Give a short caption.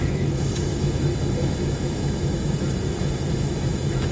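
Night Riviera sleeper train running at speed, heard from inside the carriage: a steady low rumble.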